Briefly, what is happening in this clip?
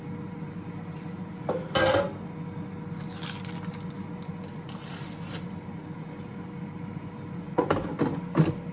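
Steady electric hum of a running kitchen appliance.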